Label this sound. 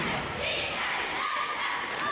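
cheerleaders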